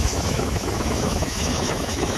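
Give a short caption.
Narrow-gauge steam locomotive hissing steam from its open cylinder drain cocks as it moves along the platform.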